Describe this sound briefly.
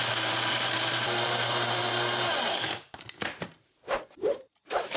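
A quick run of short kitchen clatters and knocks.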